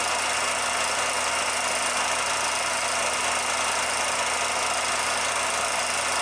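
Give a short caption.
A steady, unchanging mechanical hum with hiss, holding the same level and pitch throughout with no passing or revving.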